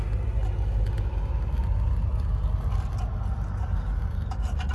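Portable gas stove burning under a wire grill basket of sausages and vegetables: a steady low roar. A few light metal clicks from the grill basket come near the end.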